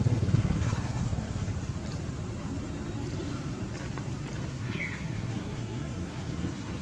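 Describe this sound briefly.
Steady low outdoor background rumble, with four brief high chirps that each fall in pitch.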